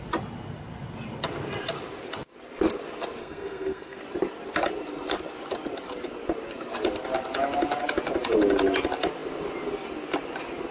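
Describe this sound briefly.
Scattered light clicks and knocks of a screw and screwdriver being handled against a speaker baffle, with two sharper knocks.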